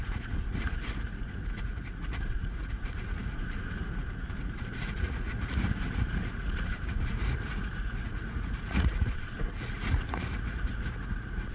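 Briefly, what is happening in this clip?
Mountain bike riding down a rough dirt singletrack: wind buffeting the microphone over the steady rumble and rattle of the tyres and bike on the trail.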